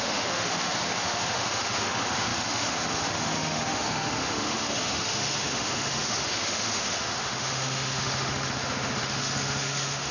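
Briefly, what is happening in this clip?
Union Pacific Challenger No. 3985, a 4-6-6-4 articulated steam locomotive, passing with its train.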